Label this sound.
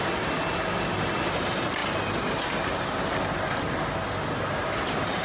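fence machine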